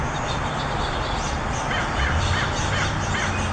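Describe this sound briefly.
Backyard birds calling.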